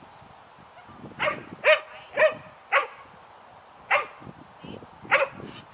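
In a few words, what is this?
dog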